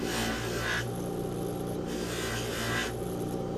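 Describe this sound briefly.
Bench buffing machine running steadily, with repeated bursts of rushing, rubbing noise as a sterling silver buckle is pressed against the wheel charged with rough compound. This is the pre-buff that takes fine tooling marks out of the silver.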